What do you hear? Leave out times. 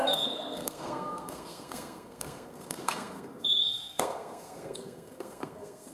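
Badminton rally in a large echoing gym: sharp racket strikes on the shuttlecock and short high shoe squeaks on the wooden floor.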